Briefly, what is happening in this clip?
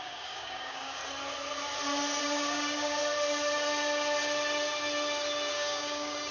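Passenger train passing close along the platform.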